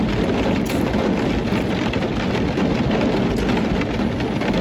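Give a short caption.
A steady, even hiss with a fine crackle running through it, without much change in level.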